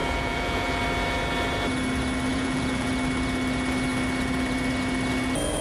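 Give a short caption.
Mil Mi-17 transport helicopter in flight, heard from inside the cabin: a loud, steady rumble of rotor and turbine engines with several steady whining tones. The tones jump to new pitches abruptly a few times.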